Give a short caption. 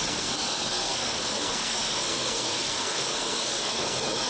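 Pressure washer jet spraying water at close range onto a mower's body and tyre.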